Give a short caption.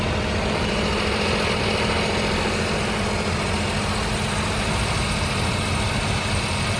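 Daihatsu Hijet kei truck's engine idling steadily. It grows louder.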